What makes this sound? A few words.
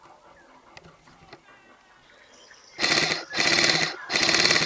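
airsoft gun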